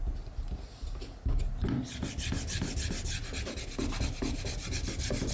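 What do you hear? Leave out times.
Hand tool and fingers rubbing and scraping leather hard against a plywood form as it is pressed into shape, in repeated irregular strokes with occasional knocks.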